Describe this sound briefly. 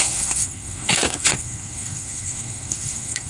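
Rustling and crinkling close to the microphone, as of stiff grass or clothing brushing against it, with a few sharp clicks and taps scattered between.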